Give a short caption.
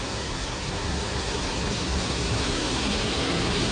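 Steady rush of flowing stream water.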